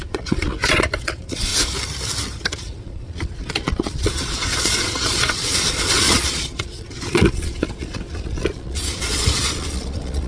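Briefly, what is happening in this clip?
Thin plastic shopping bags rustling and crinkling while toiletry bottles and small packages are handled and set into a clear plastic caddy, with scattered light knocks and clicks and one sharper knock late on.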